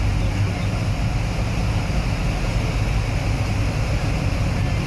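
Boat engine running steadily, heard on board as an even low drone.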